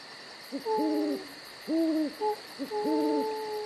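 Owl hooting: a run of short hoots about one a second, starting about a second in.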